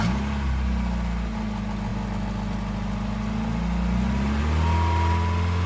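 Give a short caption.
A series of sharp clicks and knocks.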